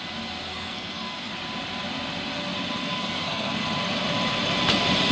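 WAP-7 electric locomotive approaching and passing at speed with its train: a steady whine and the rush of wheels on rails grow steadily louder. Two sharp clicks come near the end.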